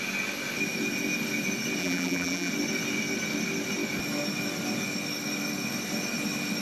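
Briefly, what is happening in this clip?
Heavy-duty commercial mixer grinder running, its blade grinding a load of whole black spice masala in a stainless steel vessel. A loud, steady whine with a high tone over the churn of the spice.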